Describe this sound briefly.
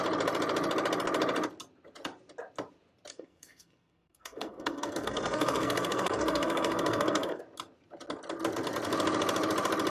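Janome electric sewing machine stitching through fabric, running at a steady speed in three stretches.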